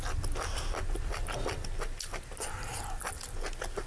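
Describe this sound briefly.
Close-miked eating sounds of someone chewing food by hand: wet mouth clicks and smacks throughout.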